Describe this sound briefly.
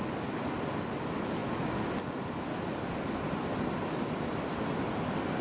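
Loud, steady rush of a fast-flowing river current.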